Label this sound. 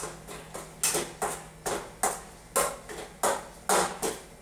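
spatula in pan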